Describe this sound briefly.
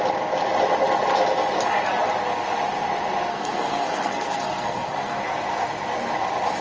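A workshop machine running with a steady whir while a hand-held metal tool works against a metal disc, with a few sharp metallic clicks.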